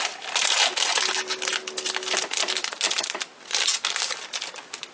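Foil trading-card booster packs crinkling and rustling as they are handled, in dense irregular crackles, with a brief low hum near the middle.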